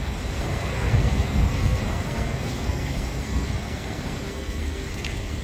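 Low, steady rumble of wind buffeting the microphone outdoors.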